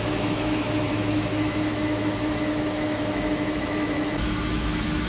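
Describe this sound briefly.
Boeing 747-400 jet noise at close range: a steady whine and rumble with several steady tones.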